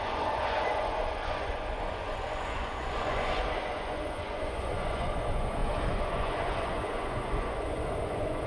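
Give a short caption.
Boeing 747-400 freighter's four turbofan engines in reverse thrust during the landing rollout: a steady rumbling jet noise with several whining tones that slowly fall in pitch.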